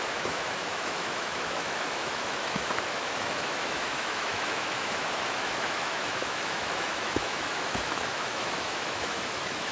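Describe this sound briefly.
A rocky forest brook rushing and splashing over stones.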